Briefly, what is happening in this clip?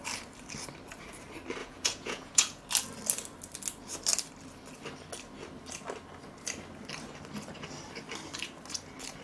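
Close-miked biting and chewing of breaded fried shrimp cutlet: crisp crunches of the coating between quieter chewing.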